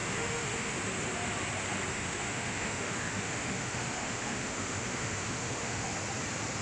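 Man-made waterfall pouring into an ornamental pond: a steady, unbroken rush of falling and splashing water.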